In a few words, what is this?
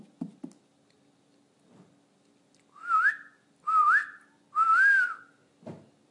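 whistling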